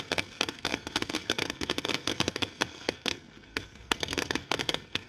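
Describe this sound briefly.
Fireworks display firing a dense barrage.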